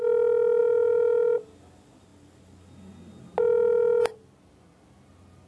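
Ringback tone of an outgoing call from a phone app: one steady tone lasting about a second and a half, a pause of about two seconds, then the tone starts again and is cut off after half a second with a click.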